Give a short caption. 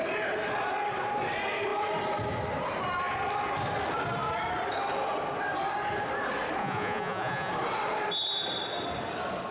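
Basketball game in a large gym: a basketball bouncing on the hardwood court amid the steady chatter and shouts of players and spectators, with the hall's echo.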